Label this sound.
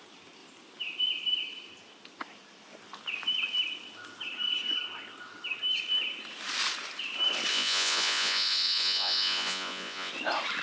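footsteps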